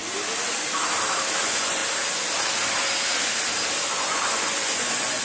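Miele Medicair Mini 1600 vacuum cleaner switched on, its motor spinning up with a rising whine, then running steadily with a loud, high airflow hiss through a floor head on carpet.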